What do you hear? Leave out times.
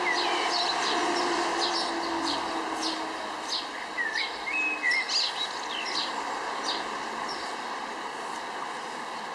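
Outdoor ambience of many small birds chirping and twittering, with a few curling whistles, over a steady background rush.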